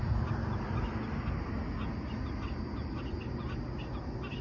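Waterbirds calling at the lakeside, a quick series of short repeated notes beginning about one and a half seconds in, over a steady low rumble of wind.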